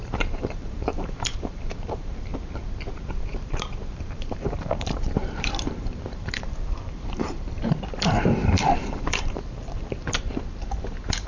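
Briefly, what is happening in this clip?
A person chewing and biting chewy gochujang-seasoned dried squid strips, with scattered sharp clicks through the chewing.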